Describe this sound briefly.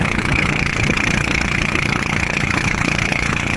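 Engine of a small motorized bangka (Filipino outrigger boat) running steadily while the boat is under way.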